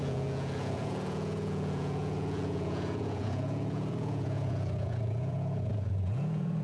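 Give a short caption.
Big-block V8 engine of a custom rock-crawling truck running steadily at low revs.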